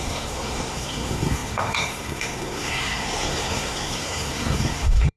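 Millet batter sizzling in hot oil as it is spooned into the wells of a paniyaram pan, with a few light clinks of the spoon against the pan about one and a half seconds in. A low thump comes just before the sound cuts off suddenly near the end.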